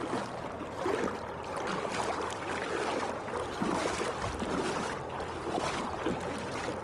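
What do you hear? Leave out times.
Water splashing and sloshing in repeated strokes over a steady wash of running water.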